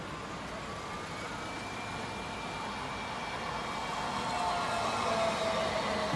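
A tram coming closer, growing louder from about halfway through, with a faint whine that drifts slowly in pitch over steady rumble.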